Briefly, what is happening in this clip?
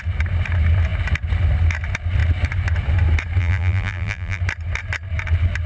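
Rushing airflow buffeting the microphone of a wing-mounted camera on a hang glider in flight. It is a loud, steady rush, heaviest in the low end, with scattered gusty crackles and a faint thin tone wavering slightly underneath.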